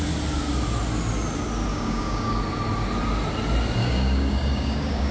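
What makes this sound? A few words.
diesel train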